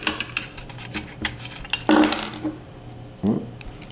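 Small metal carburetor parts clicking and clinking against the carburetor body as the float assembly is fitted back in by hand: a run of light taps, with a louder knock about two seconds in.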